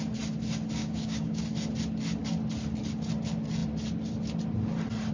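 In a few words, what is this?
baking soda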